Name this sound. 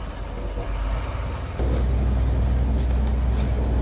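snowplow truck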